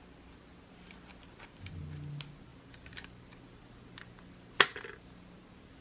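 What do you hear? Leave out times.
Long fingernails and a metal vintage confetti compact clicking and tapping against each other as the compact is handled and opened, in scattered sharp clicks.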